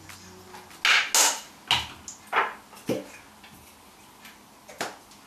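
Kitchenware being handled: about six sharp taps and knocks, two close together about half a second in, then spaced out, with a last one near the end.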